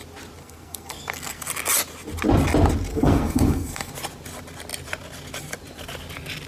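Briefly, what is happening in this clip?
A sheet of origami paper being folded and creased by hand: rustling and small crackles throughout.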